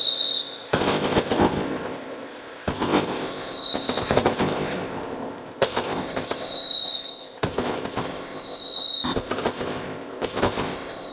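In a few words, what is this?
fireworks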